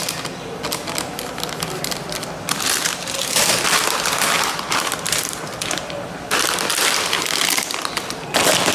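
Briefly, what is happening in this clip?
Plastic grocery packets crinkling and rustling as they are picked up and handled, loud and uneven, coming and going in fits.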